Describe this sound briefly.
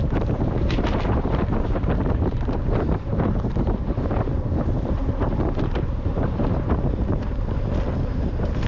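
Wind buffeting the microphone of a camera on a mountain bike ridden fast over dirt singletrack, with the rattle of the bike over the trail and scattered sharp clicks and knocks.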